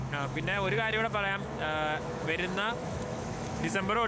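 A man talking, over a steady low hum of street traffic that fades about one and a half seconds in.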